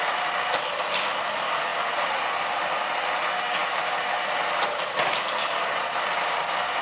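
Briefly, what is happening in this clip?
Modified Hot Wheels booster running at 6 volts from an AC adapter: its small electric motor and spinning drive wheels give a steady whir. A few sharp clicks come as die-cast cars are shot through it and run along the plastic track.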